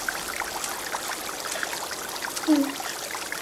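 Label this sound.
water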